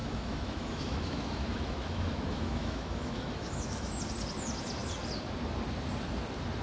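City street ambience: a steady low rumble of traffic, with a bird giving a quick run of about ten high chirps near the middle.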